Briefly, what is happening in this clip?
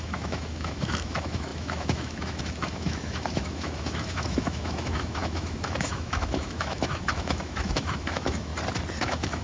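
Hoofbeats of a saddled horse walking on a dirt road, an uneven patter of footfalls over a steady low hum.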